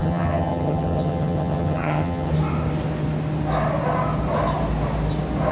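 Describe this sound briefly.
A dog barking in several short bouts.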